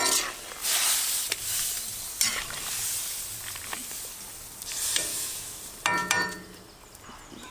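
Pieces of beef heart sizzling in a hot cast-iron kazan, with repeated swells of hiss as the meat is stirred with a metal skimmer. Two short harsh scraping sounds stand out, one right at the start and a louder one about five and a half seconds in.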